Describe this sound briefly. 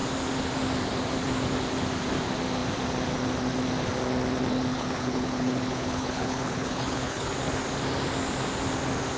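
RC model airplane's motor and propeller running steadily in flight, heard from a camera on the plane: a constant drone with a high whine that wavers slightly in pitch.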